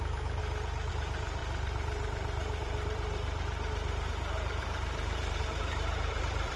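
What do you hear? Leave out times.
Massey Ferguson 260 tractor's three-cylinder diesel engine running steadily while pulling a tine cultivator through ploughed soil.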